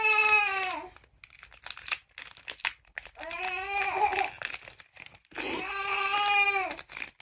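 A young child's voice making three long, wordless, high-pitched cries that rise and fall, with crinkling of foil booster-pack wrappers in between.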